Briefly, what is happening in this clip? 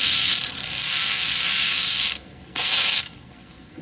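Aerosol spray can with a red straw nozzle spraying into the seam of a blowtorch's brass handle. It hisses in spurts.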